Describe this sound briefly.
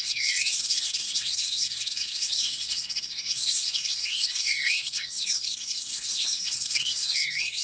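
Bird-lure recording of a noisy mixed chorus of many wild birds, a dense steady chatter of chirps and tweets.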